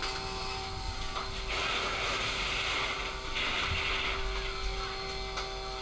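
An engine running steadily, with two loud bursts of hissing, about one and a half and three and a half seconds in.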